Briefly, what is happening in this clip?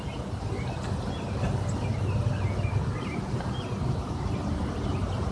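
Outdoor ambience: a steady low rumble with faint, scattered high chirps from birds.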